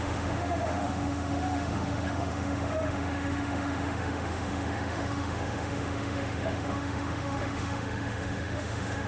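Steady low drone of a running engine, with distant voices of people talking over it.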